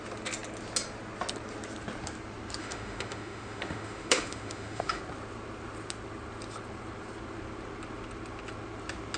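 Light metallic clicks and clinks of hand tools and bicycle brake hardware as worn rear brake pads are taken off. The sharpest come about half a second in and about four seconds in, with a few more near the end, over a steady low hum.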